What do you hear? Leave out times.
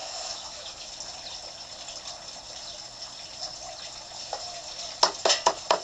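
Steady hiss of a gas flame heating a pot of scrap lead until it melts.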